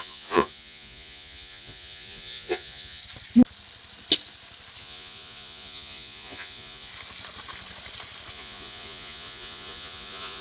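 Fish and chilies sizzling in a wok over a wood fire as pieces of fried tilapia are added with a metal spatula. A few sharp knocks of the spatula on the wok or plate cut through, the loudest about three seconds in.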